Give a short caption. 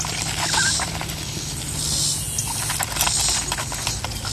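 Domestic ducks feeding from a metal bowl of pellets: bills pecking and dabbling through the feed in quick, irregular clicks and rattles, with a few faint short chirps.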